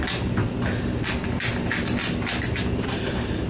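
Hand-held pepper mill grinding peppercorns: an irregular run of short, crisp crunching clicks.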